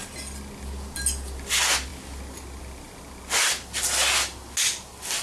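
Knife cutting through a Kaowool ceramic fibre blanket, a few short scratchy strokes as a hole is cut for the torch, over a low steady hum.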